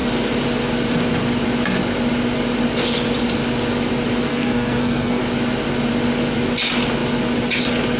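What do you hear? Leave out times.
Bottle-filling machine line running with a steady mechanical hum, with short knocks and clacks now and then as empty plastic bottles are handled and set on the filler's platform.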